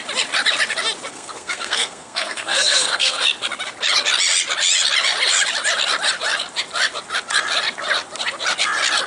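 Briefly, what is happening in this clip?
A flock of black-headed gulls squabbling over food: a dense, continuous clamour of harsh calls and squeals, with wings flapping.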